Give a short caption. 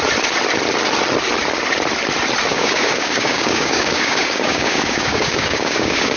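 Heavy rain falling steadily, a dense, even patter of countless drops striking surfaces.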